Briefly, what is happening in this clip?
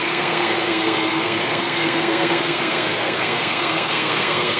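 Small electric motor of an N scale model train locomotive running as it climbs a helix.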